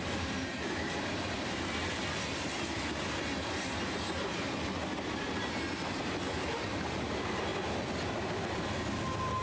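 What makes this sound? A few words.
freight train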